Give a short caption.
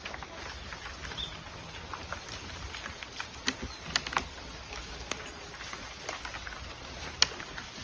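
Light knocks and clicks of the camper shell's door being handled.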